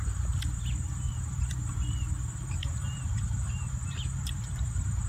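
A steady high-pitched drone of crickets, with short chirps of small birds and a few sharp clicks, over a low rumble.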